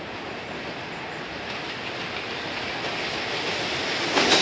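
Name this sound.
freight train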